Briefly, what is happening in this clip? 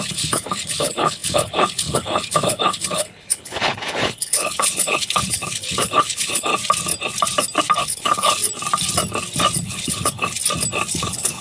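Stone roller of a sil-batta grinding on the flat grinding stone: fast, irregular knocks and scrapes of stone on stone as garlic, ginger and pumpkin leaves are crushed into chutney paste.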